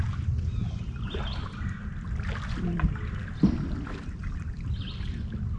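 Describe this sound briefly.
Kayak paddle strokes with water trickling off the blade, over a steady low rumble.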